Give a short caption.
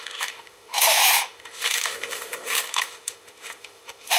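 Loose nickels clinking and scraping together as a hand sorts them on a felt-lined tray.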